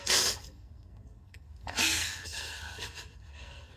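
A man sobbing: two sharp, breathy sob-gasps, one about half a second in and another about two seconds in, over a low steady hum.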